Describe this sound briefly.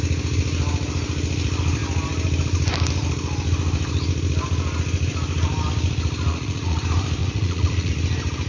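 A steady low engine-like hum runs without a break.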